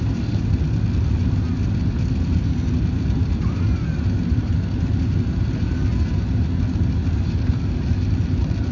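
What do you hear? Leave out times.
Steady low cabin rumble inside an Airbus A380-800 on its descent: engine and airflow noise carried through the fuselage, even and unbroken.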